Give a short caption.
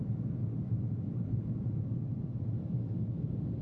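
Steady engine and airflow noise inside the cabin of a Boeing 777-200ER with Rolls-Royce Trent 800 engines: an even, low rumble with a faint whine above it that does not change.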